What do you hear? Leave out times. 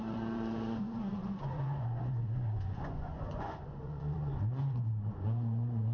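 Rally car's engine heard from inside the cockpit, pulling hard with the revs climbing and dropping back at each upshift.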